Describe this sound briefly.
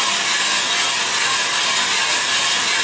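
Small drum coffee roaster running mid-roast, coffee beans tumbling in the turning drum: a steady, even rattle and rush.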